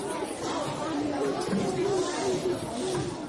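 Many children's voices chattering at once, overlapping, with no single speaker standing out.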